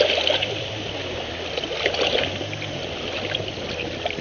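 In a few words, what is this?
sea waves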